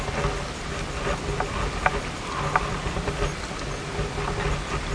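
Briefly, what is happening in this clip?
Kayak paddling: paddle strokes swishing through the water in an uneven rhythm, with scattered light knocks and clicks.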